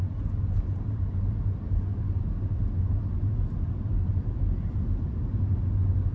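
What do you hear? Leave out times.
Steady low rumble of road and engine noise inside the cabin of a 2013 Range Rover Sport 5.0 V8 driving on a city road.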